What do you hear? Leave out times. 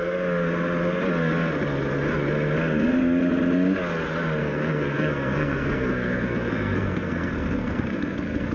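2018 KTM 300XC two-stroke dirt bike engine running under hard riding, its pitch climbing and dropping again and again as the throttle is opened and the gears change.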